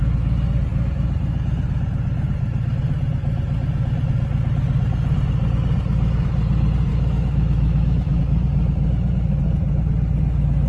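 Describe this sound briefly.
Harley-Davidson Softail Sport Glide's Milwaukee-Eight 107 V-twin, breathing through a Cobra aftermarket exhaust, idling steadily just after starting.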